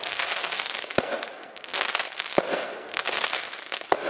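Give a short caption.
Benwell 'Fire in the Hold' 26-shot firework cake firing: a rapid run of sharp reports over a near-continuous noisy rush.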